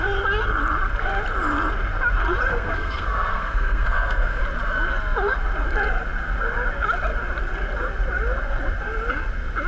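A large group of sea lions calling and barking, many overlapping calls at once, over a steady low rumble.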